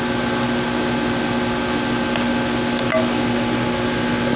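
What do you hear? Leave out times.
Aquarium air pump humming steadily under a soft hiss, with a few sharp clicks.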